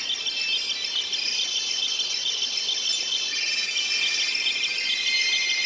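Many mobile phones ringing at once in a dense, high chorus of ringtone tones and fast repeating beeps. A lower ringtone joins about halfway through.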